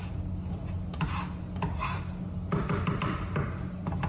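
A utensil knocking and scraping against a frying pan as eggs are stirred and scrambled, with a quick run of about six sharp knocks around three seconds in, over a steady low hum.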